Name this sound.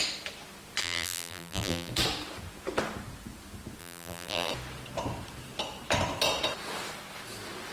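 hand tools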